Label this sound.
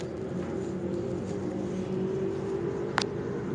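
mechanical hum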